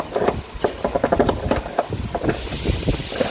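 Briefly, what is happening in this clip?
Irregular light clicks and taps of bundled matchsticks being handled and set against each other on a board.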